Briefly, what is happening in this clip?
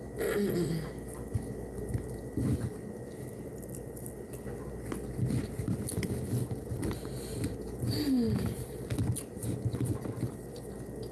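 Close-up sounds of a person eating: chewing and other mouth sounds, with scattered clicks and taps from handling food and black plastic cutlery.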